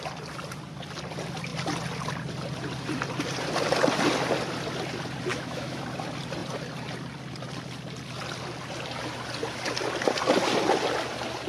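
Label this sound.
waves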